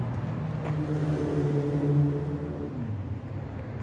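Motor traffic on the road bridge overhead: a steady engine hum that swells to its loudest a little past halfway, then eases off and drops slightly in pitch near the end.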